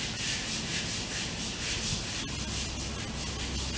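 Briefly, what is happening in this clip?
African spurred tortoise biting and chewing fresh grass.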